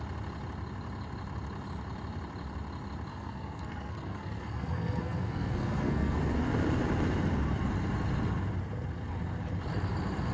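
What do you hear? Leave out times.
Caterpillar C13 ACERT straight-six diesel of a NABI 40-foot transit bus, heard loud from the rear seats, pulling hard as the bus gets under way.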